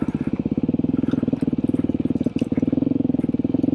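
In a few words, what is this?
motorcycle engine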